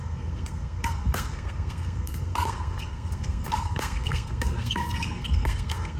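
Pickleball paddles striking the hollow plastic ball in a rally: about eight sharp pocks at uneven spacing, each with a brief ring, over a low steady rumble.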